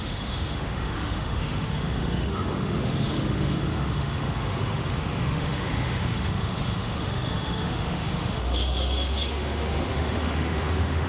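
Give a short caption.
Heavy, slow-moving city road traffic: the mixed engines of auto-rickshaws, scooters, motorcycles and cars running in a steady rumble.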